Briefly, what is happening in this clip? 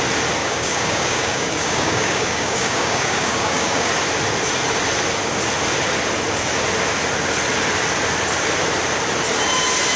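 Automatic case packer running among factory machinery.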